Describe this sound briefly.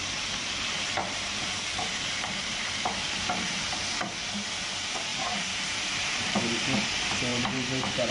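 Chicken pieces and tomatoes sizzling steadily in hot oil in a steel pan while a metal spoon stirs and scrapes them.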